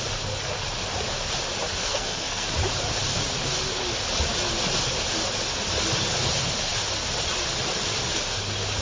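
Honeybees flying in and out of a hive entrance: a steady low hum under an even outdoor hiss, with faint short buzzes of single bees passing close by.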